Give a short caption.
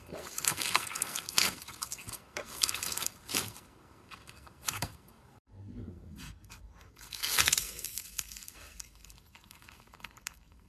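Fingers squeezing and stretching clear glitter slime, making a rapid run of sticky crackling and tearing sounds.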